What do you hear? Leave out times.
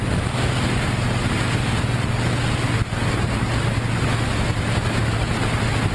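Wind rushing over the microphone of a camera mounted on a moving motorcycle, with the steady drone of the motorcycle's engine underneath.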